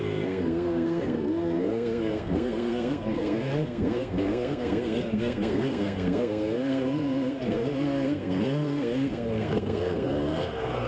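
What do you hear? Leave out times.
Dirt bike engine heard close up from the bike, revving up and down without pause while being ridden off-road over rough, rocky ground.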